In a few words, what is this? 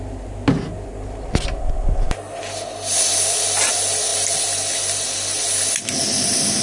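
gas stove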